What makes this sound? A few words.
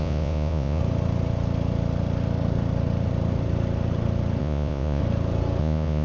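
outboard motor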